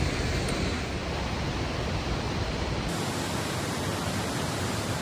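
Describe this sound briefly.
Mountain river rushing over boulders, a steady roar of white water.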